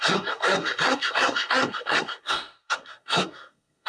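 Fine-toothed coping saw cutting through wooden crown moulding by hand, coping its profile to fit an inside corner: a quick run of rasping back-and-forth strokes, about four or five a second, that stops briefly near the end and starts again.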